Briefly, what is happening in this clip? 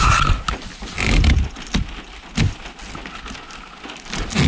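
A gear knob being screwed tight onto a car's gear lever: scattered clicks, light knocks and scraping of hands and tool against the knob and lever.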